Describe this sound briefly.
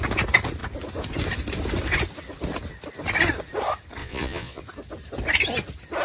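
Red junglefowl roosters fighting: repeated bouts of wing flapping and scuffling, with clucks.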